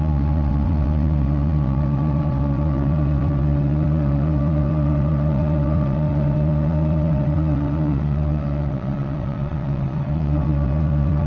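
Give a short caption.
BMC Condor bus's diesel engine heard from inside the saloon, pulling with a loud, deep drone that rises slowly in pitch.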